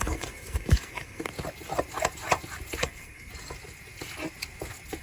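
Metal fork working a buttery egg-and-flour dough in a glass bowl: quiet, irregular clicks and scrapes of the fork against the glass with soft squishing of the dough.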